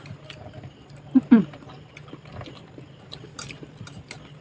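Close-up chewing and wet mouth sounds of people eating, with a few light clicks. About one and a half seconds in, a short vocal sound falling in pitch is the loudest thing.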